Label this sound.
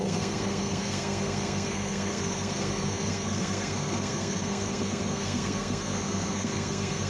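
aquarium pump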